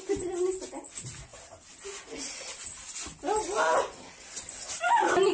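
Girls' high-pitched whining, straining cries in short bursts while they wrestle, the loudest about three and a half and four and a half seconds in, with a few faint scuffling knocks.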